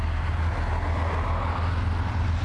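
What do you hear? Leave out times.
KiwiRail DXC-class diesel-electric locomotive hauling a loaded coal train, its engine running with a steady low rumble.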